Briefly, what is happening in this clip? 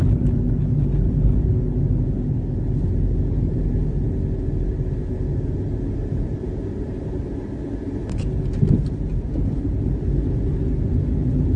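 Steady road and engine rumble heard inside a moving car.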